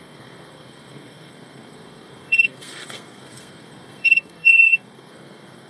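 GoPro HERO12 Black action camera beeping: one short beep about two and a half seconds in, then two quick beeps and a slightly longer beep close together nearer the middle, all on the same high pitch.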